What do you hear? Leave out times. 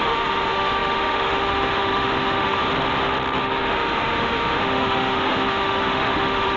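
A vehicle's engine running while driving along a gravel road, under a loud steady hiss of tyres on gravel and wind.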